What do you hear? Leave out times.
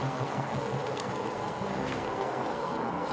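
Water at a rolling boil in a stainless steel stockpot, bubbling steadily, with a few faint ticks.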